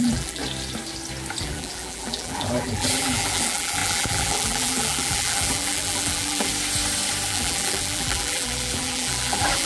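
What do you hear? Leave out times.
Garlic frying in hot oil in a stainless steel wok.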